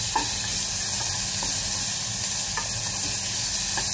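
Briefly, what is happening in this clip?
Minced pork and garlic sizzling steadily in hot oil in a pot, with a spatula scraping and knocking against the pot now and then as the meat is broken up and stirred.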